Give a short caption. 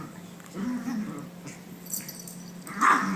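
Young Maltese dog growling in short grumbles while chasing her own tail.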